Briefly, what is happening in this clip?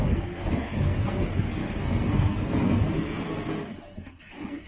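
NEKRTC bus driving, heard from the front cabin: steady engine rumble and road and wind noise.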